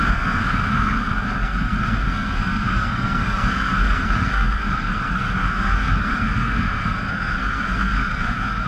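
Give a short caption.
Onboard sound of a Honda Africa Twin XRV750's V-twin engine running steadily while riding, mixed with steady wind rush over the microphone.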